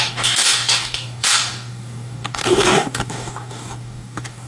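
A few sharp clicks and knocks of hardware and hands being handled, the sharpest about one and a half seconds in and a duller knock about two and a half seconds in, over a steady low hum.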